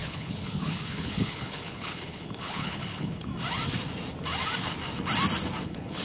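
Toy rock crawler RC car driving on concrete: its small electric motor and gears whirring in uneven spurts, with faint short rising whines, over the scrape of rubber tyres on grit.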